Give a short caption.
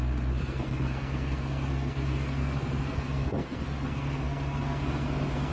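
Game-drive truck's engine running as it drives over a dirt track, with a steady rumble.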